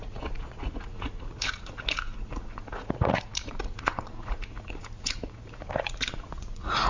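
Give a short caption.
Close-miked biting and chewing of a baked egg-and-scallion pastry: crisp crunches and wet mouth sounds, over and over.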